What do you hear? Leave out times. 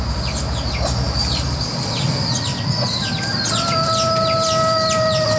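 Birds calling.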